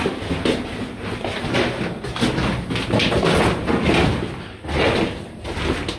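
Footsteps crunching and scuffing on the gravelly dirt floor of a mine tunnel, in an uneven walking rhythm.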